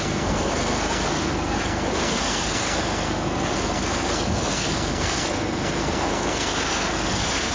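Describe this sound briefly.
Wind buffeting the microphone over the rush of water past a moving riverboat on a fast current, with a low hum underneath. The noise is loud and even, with no breaks.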